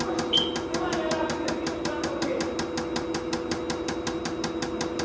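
Fuel injectors from a Toyota 2TR-FE engine clicking rapidly and evenly, about five clicks a second, as a Launch injector cleaner & tester fires them in a flow-uniformity test, over the bench's steady hum. They are now spraying evenly after cleaning.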